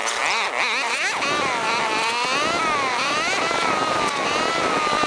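ATV engines revving on the move, in sped-up footage, so they sound as a high whine that swoops up and down in pitch.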